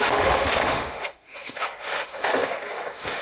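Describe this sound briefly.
Plastic headlight assembly being handled and pulled apart on a wooden workbench.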